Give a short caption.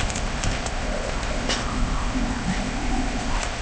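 Computer mouse and keyboard clicks at irregular intervals, over a low steady hum.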